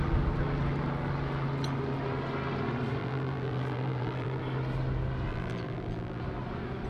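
A steady engine drone: a continuous low hum with several held tones and no change in pitch.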